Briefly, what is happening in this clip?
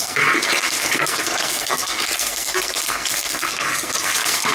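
Pork meatballs deep-frying in a wok of hot oil: a steady sizzle full of small crackles, with a metal ladle scraping and clinking against the wok now and then.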